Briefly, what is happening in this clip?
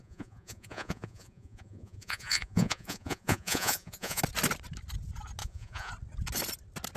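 Small pieces of scrap metal clinking and clattering irregularly as they are handled and dropped into plastic tubs, with some scraping.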